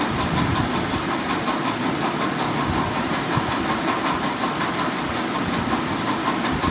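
Pen scratching on notebook paper while writing, a steady rough hiss made of many small scrapes.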